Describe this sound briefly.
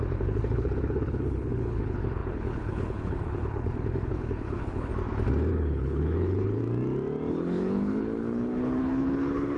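Motorcycle engine heard from the rider's helmet-mounted camera, its revs falling and rising as it rides through slow traffic.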